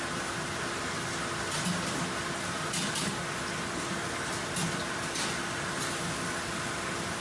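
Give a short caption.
A steady machine hum with one constant tone.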